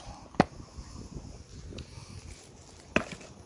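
Handling noise from a camera being moved and set down, with a low rumble and three sharp knocks, and a few steps on stony ground.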